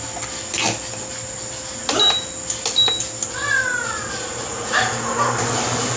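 Two short beeps from an electric cooktop's control panel among a few clicks and knocks, over a steady high whine. Near the end the teriyaki sauce in the stainless pot comes to a boil, with a rising bubbling hiss.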